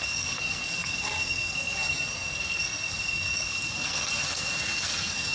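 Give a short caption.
Forest ambience: a steady, high-pitched insect drone over a low rumble, with a few scattered sharp clicks and crackles from the small wood fire being tended close by.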